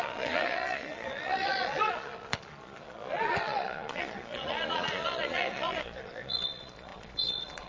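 Players shouting over a football match, with one sharp ball kick about a third of the way in. Near the end a referee's whistle gives two short high blasts, the start of the full-time whistle.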